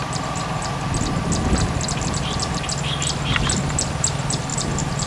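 Small birds chirping in quick, high, repeated notes over a steady low hum.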